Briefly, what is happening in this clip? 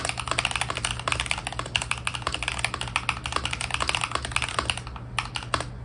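Fast, continuous typing on a mechanical keyboard: a dense stream of keystroke clacks.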